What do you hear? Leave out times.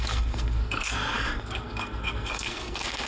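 A small plastic zip bag of bolts crinkling in the hand, in scattered bursts, along with light handling of the bolts as they are spun by hand into the ring gear on a differential carrier.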